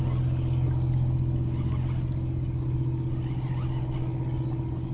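Steady low mechanical hum, even in pitch and level, with a few faint light clicks about three and a half to four seconds in.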